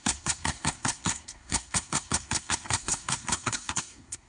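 Pneumatic coil roofing nailer firing nails in quick succession, about six shots a second, as metal flashing is nailed down to the roof deck; the firing stops about four seconds in.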